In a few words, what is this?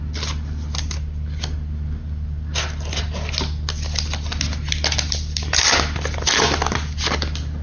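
booster pack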